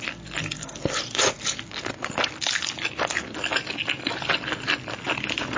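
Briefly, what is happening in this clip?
Close-miked eating of crispy fried chicken: repeated crunchy bites into the breaded skin with chewing between.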